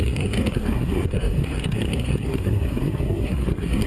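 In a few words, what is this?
wind noise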